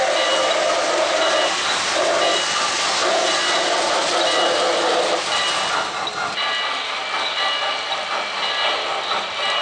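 O-gauge model steam locomotive's onboard sound system blowing its steam whistle, a long blast then shorter blasts, over a steady hiss of steam sound and running noise. The whistle stops about five and a half seconds in and the hissing, rumbling running sound carries on as the locomotive approaches.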